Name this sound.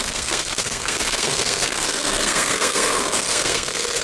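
plastic bag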